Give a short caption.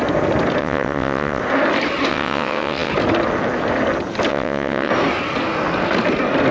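Electric mountain bike being ridden around a dirt track: a steady rush of wide tyres rolling over dirt and riding noise.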